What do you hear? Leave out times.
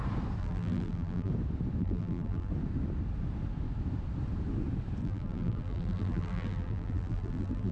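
Wind buffeting the microphone over the low road rumble of a moving vehicle, steady and loud, with a few brief fainter swells in the higher sound.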